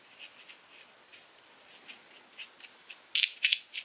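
Small applicator brush scraping and dabbing grease onto the acme-threaded screw of a bench vise: faint, scratchy rubbing, with a few sharper scrapes or clicks about three and a half seconds in.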